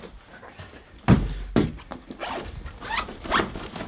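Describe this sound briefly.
Backpack zipper being pulled open in several quick rasping strokes with fabric rustling.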